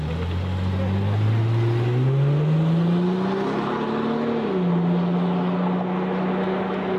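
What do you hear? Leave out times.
Sports car engines, including a Porsche 911 GT3 and classic Ferraris, accelerating hard past one after another. Each engine revs up through the gears, with the pitch dropping at every upshift and climbing again.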